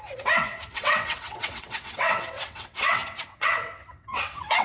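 Several young dogs whining and yelping in excited greeting, short high-pitched cries coming one after another every half second or so.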